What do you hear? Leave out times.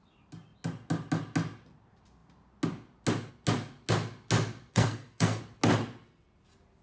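Hammer driving a nail through a wooden cabinet side into a shelf end: a few light taps to start the nail.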